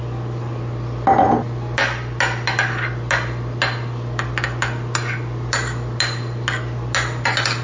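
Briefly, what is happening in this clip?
Metal spoon stirring a sauce in a small ceramic bowl, clinking against the bowl in quick irregular taps.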